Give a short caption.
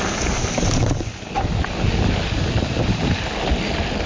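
Wind rushing over the microphone of a camera on a moving mountain bike, mixed with the rumble and rattle of the bike rolling over a dirt trail.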